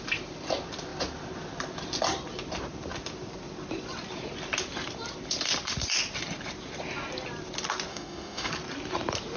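Slime being kneaded, pressed and stretched by hand against a stone countertop: irregular sticky clicks and pops, with a louder cluster of them about five seconds in.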